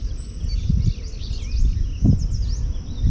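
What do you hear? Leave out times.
Many wild songbirds chirping and trilling over a low rumbling background.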